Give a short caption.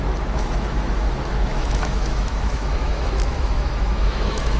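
Cat food can alcohol stove burning under a steel pot of water: a steady flame hiss.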